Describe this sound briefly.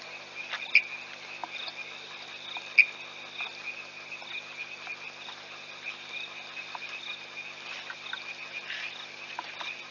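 Night chorus of frogs calling at a waterhole, a steady high pulsing trill.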